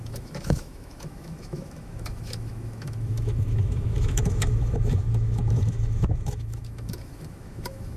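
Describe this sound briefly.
Gloved hands handling wiring-harness connectors and loose wires at a truck's steering column: scattered plastic clicks and rustles.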